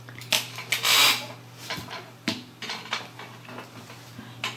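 Paper leaflet rustling briefly about a second in as it is handled, with scattered light clicks and taps of small plastic toy car parts on a table.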